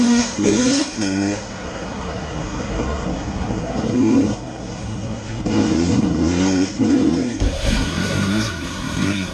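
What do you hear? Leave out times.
Dirt bike engines revving up and down over and over.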